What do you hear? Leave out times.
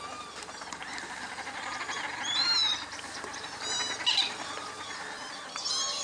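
A large mixed flock of gulls and lapwings calling in flight.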